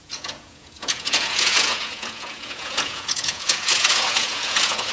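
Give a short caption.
Hot Wheels die-cast toy cars rattling down the plastic ramps and spiral track of a toy parking garage. There are several runs of dense clatter.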